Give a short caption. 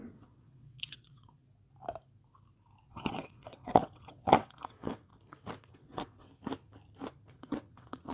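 Lumps of edible chalk being bitten and chewed, with repeated crisp crunches and crumbling.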